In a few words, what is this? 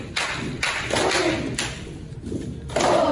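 clapping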